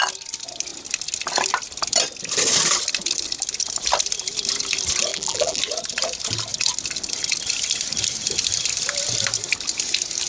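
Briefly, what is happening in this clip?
Stainless steel plates and bowls being washed by hand: water splashing and dripping as they are scrubbed and rinsed, with now and then a few louder moments as the steel dishes knock together.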